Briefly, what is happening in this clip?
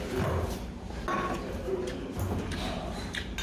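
A man eating soup from a small bowl: chewing and slurping.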